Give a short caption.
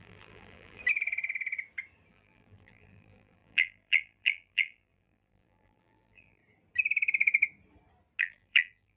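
Female yellow-vented bulbul calling to draw a male: short sharp chirps, singly and in quick runs of three or four, between longer buzzy chattering calls.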